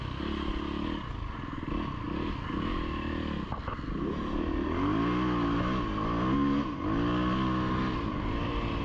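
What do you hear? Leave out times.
Dirt bike engine running hard under the rider, its pitch rising and falling as the throttle is worked.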